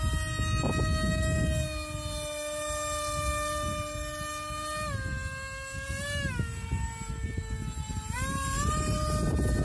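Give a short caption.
Electric motor of an RC model plane in flight (a 2217 2700 kV brushless outrunner spinning a 6x4 propeller), giving a steady whine.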